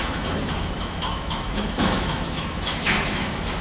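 Common marmoset giving short, high-pitched whistled calls, one about half a second in and another near three seconds, with scattered light clicks and knocks around them.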